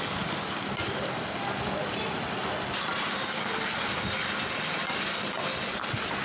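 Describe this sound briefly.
Prawns with onion and tomato bubbling and sizzling in their own released liquid in a nonstick pan, with a spatula stirring and scraping and scattered light clicks. The prawns' water is cooking off as the mixture dries toward a fry.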